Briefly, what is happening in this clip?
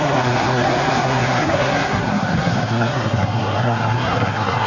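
A field of IMCA Modified dirt-track race cars with V8 engines running at racing speed, the engines of several cars overlapping.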